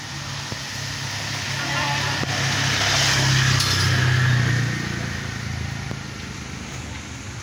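A motor vehicle passing by: its engine and road noise build over a couple of seconds, are loudest around the middle, then fade away.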